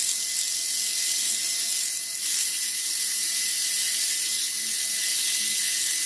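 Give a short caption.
A cordless drill spins a rusty angle-grinder armature in two short bursts while sandpaper held against it polishes the rotor, giving a high hiss.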